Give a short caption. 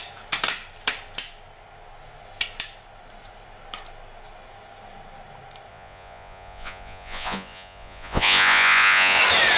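Sharp plastic clicks and taps as the parts of an HP laser toner cartridge are handled and snapped together.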